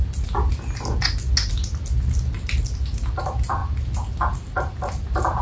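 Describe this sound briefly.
Two kittens eating soft wet cat food: faint, quick wet chewing and smacking clicks, irregular and overlapping, over a low steady hum.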